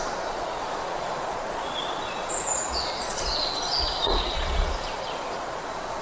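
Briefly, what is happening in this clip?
Chef's knife chopping dates on a bamboo cutting board: irregular sharp knocks of the blade hitting the wood, over a steady background hiss.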